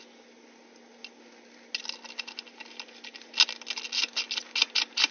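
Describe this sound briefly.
Hand ratchet with a deep socket clicking as a threaded, Teflon-taped vacuum-port fitting is screwed into an intake manifold. A few scattered clicks and handling knocks come first.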